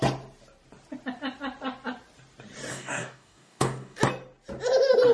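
A baby laughing and squealing, joined by an adult's short rhythmic ha-ha laughter about a second in. A few sharp knocks come twice near the start and twice about three and a half seconds in.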